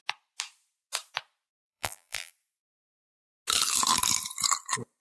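Glassy sugar shells of candied strawberries tapped together in six sharp clicks, in pairs, then a burst of crackling crunch as the hard candy shell breaks. A bright ding rings out just before the end.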